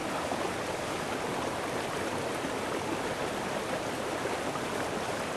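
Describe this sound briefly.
Steady rushing of running water, like a stream, evenly loud and unchanging.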